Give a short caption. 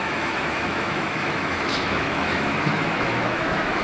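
Steady background hum and hiss.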